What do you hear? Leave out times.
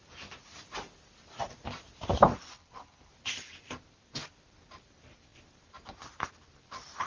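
A sheet of paper handled and folded by hand on a table.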